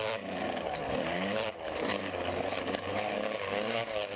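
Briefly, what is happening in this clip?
125 cc two-stroke motocross bike engine heard from on board, revving hard and dropping back over and over as the rider accelerates, shifts and backs off.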